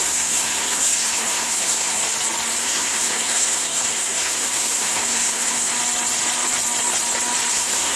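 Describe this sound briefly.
ORPAT blender with a stainless-steel jar running at full speed, its motor whining steadily while whole dried turmeric pieces rattle and grind against the steel jar. The motor runs continuously.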